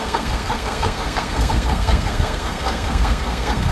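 Vauxhall Corsa's engine idling steadily as the donor car in a jump start, a low even rumble.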